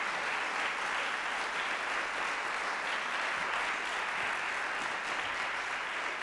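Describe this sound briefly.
Audience applause.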